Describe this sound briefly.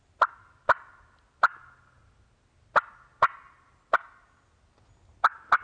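Hen turkey calling.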